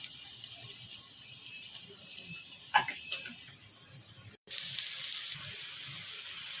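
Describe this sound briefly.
Breadcrumb-coated vegetable potato cutlets sizzling as they shallow-fry in hot oil in a pan.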